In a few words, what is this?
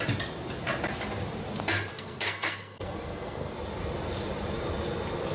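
pots and pans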